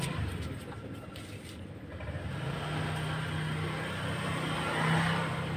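Motor vehicle engine running nearby with a steady low hum that swells briefly about four and a half seconds in, over a low street rumble.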